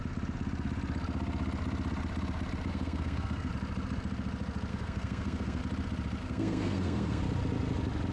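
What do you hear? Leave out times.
Supermoto motorcycle engine running on a newly fitted aftermarket CDI, being test-run: it idles steadily.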